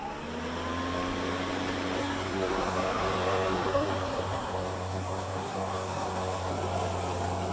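Kobalt 80V cordless electric lawn mower starting up, its motor and blade spinning up with a quick rising whine. It then runs steadily with a low hum while cutting grass.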